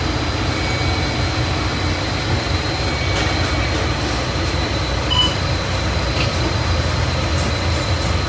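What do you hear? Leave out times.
Steady low rumble of a bus in motion, heard from inside the cabin: engine and road noise with a faint steady high whine.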